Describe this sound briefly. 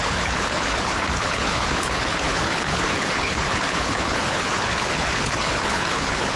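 Steady rain falling: an even hiss of many small drops.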